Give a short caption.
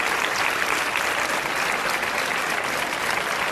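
Large crowd applauding steadily.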